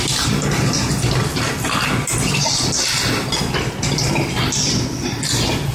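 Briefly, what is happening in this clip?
Close-up chewing and wet lip-smacking while eating pork chop and mashed potatoes: irregular short mouth clicks and smacks over a faint steady low hum.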